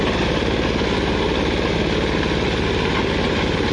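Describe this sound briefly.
Greaves 10 HP engine of a BCS three-wheel reaper binder running steadily while the machine cuts wheat.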